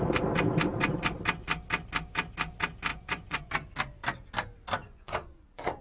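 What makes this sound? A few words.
ticking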